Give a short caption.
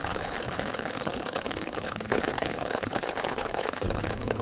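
Liquid tomato feed poured from a watering can into a strawberry hanging basket.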